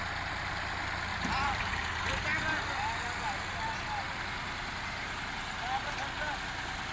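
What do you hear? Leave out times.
Engines of two Massey Ferguson tractors, a 135 and a 240, running while chained together in a tug-of-war.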